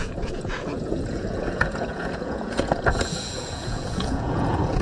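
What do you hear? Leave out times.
Scuba diver's open-circuit regulator breathing underwater: hissing inhalations and repeated surges of exhaled bubbles rushing past the camera, with a few sharp knocks.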